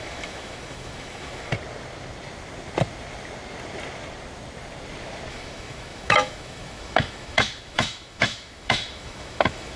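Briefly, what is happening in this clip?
Sharp knocks of a knife chopping into wood.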